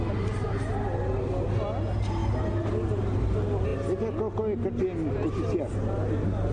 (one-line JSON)
{"title": "kosice, furca (dargovskych hrdinov)", "date": "2010-08-26 19:35:00", "description": "man explaining his theory why there must be at least 1000 pubs (krcmy) in kosice and wondering how all of 'them' survive", "latitude": "48.74", "longitude": "21.28", "timezone": "Europe/Kiev"}